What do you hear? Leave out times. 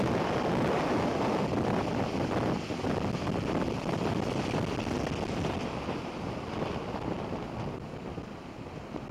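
Ocean surf breaking and whitewater washing in the shallows, with wind buffeting the microphone.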